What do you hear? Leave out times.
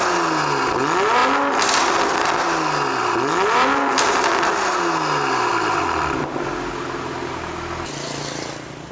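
Toyota GR Supra A90's 3.0-litre B58 turbocharged straight-six, through a catless downpipe and valved cat-back exhaust, idling and being free-revved over and over in short blips, each one rising sharply and falling back to idle.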